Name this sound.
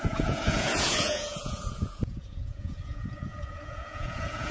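electric motor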